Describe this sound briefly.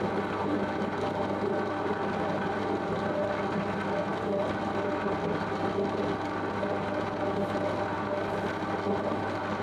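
Electric dough mixer running, its hook churning flour and liquid in the steel bowl.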